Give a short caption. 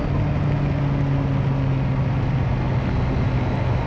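Motorcycle engine running at highway speed under a heavy rush of wind.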